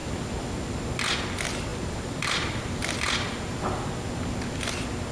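Camera shutters clicking, about six short clicks scattered singly and in pairs, over a faint hush.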